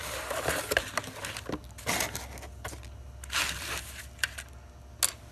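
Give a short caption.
Hands unpacking a small kit onto a wooden tabletop: a cardboard box shifted and emptied, plastic bags of sand rustling, and small plastic pieces knocking as they are set down, in scattered short clatters and rustles with brief pauses between.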